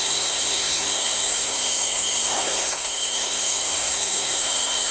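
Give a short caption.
Aircraft engines heard from inside the cockpit: a loud, steady drone with a constant high-pitched whine.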